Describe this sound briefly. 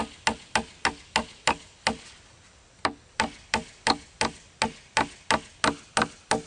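A hammer driving nails into wooden poles, a series of sharp blows.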